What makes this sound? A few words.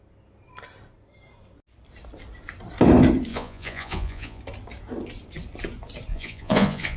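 dog paws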